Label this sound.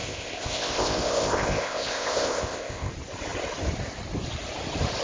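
ocean waves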